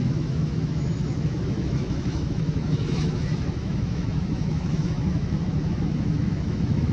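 A motor running steadily, a constant low engine drone with a hiss over it.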